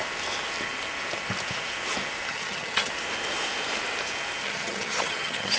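Newborn working cocker spaniel puppies suckling at their mother while she licks them: a few faint, sparse wet clicks over a low steady hiss.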